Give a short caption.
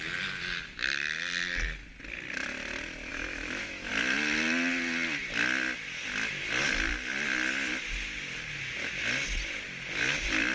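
Kawasaki KX-F four-stroke motocross bike engine revving up and falling off over and over as it is ridden around a dirt track, with wind rumbling on the microphone and the bike clattering over bumps.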